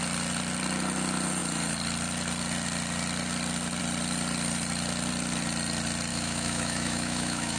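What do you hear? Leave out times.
Portable bandsaw mill (Hud-Son Oscar) running under load as its blade cuts through a log: a steady engine drone with the hiss of the blade in the wood.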